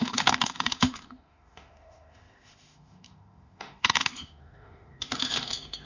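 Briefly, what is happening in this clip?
Handfuls of dried fruit and nuts (raisins among them) tipped from small wooden bowls into a bowl, each pour a short rattling clatter. There are about eight pours.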